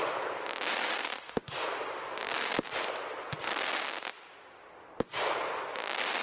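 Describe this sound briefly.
Celtic Fireworks 'Bring It On' semi-pro firework cake firing: a string of sharp shots, each launching a shot with a hissing tail.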